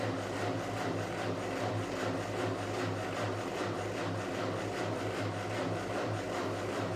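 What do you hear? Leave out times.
Whirlpool AWS 71200 front-loading washing machine in its final spin, the motor and drum running at high speed with a steady hum and whir.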